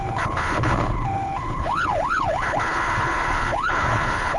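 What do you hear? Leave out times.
Police siren, first alternating between two notes.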